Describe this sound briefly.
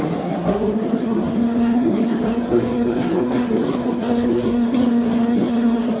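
Inside a moving trolleybus.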